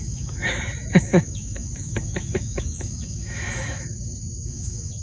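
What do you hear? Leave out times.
Insects chirring steadily in the background.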